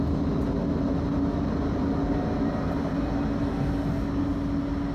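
Interior running noise of a Bombardier Flexity 2 tram under way: a steady low rumble with a constant hum.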